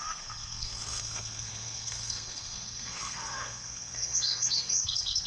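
A steady high-pitched insect drone, with a bird giving a quick run of about five short rising chirps near the end.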